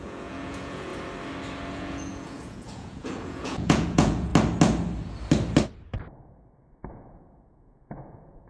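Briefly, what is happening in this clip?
Rubber mallet tapping a large porcelain floor tile to bed it into the mortar.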